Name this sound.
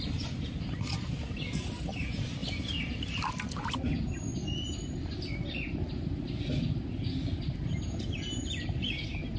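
water splashing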